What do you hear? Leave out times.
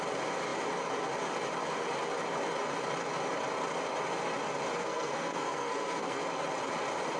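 PT-1 kerosene pressure stove (primus) burning on its original, non-silent burner bell, giving a steady, even noise that does not change. It measures about 73 dB on average.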